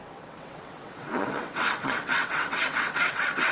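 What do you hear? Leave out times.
Hand-sawing dovetail tails in a maple board with a backsaw.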